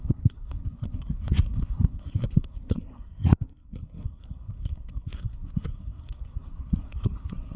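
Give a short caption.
Irregular knocks and thuds from walking along a wet pavement, with handling noise from the hand-held camera.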